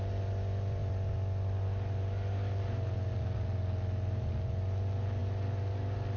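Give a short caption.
String trimmer running steadily at speed, cutting grass.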